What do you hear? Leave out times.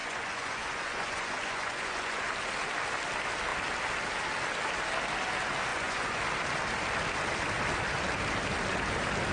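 Large concert audience applauding, a dense, steady clapping of many hands throughout.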